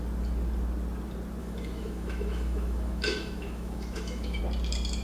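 A man drinking from a glass jar: swallows and a few short clicks of glass, over a steady low hum.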